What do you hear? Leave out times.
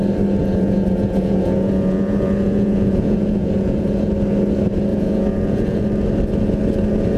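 Snowmobile engine heard from on board, running at a steady cruising speed.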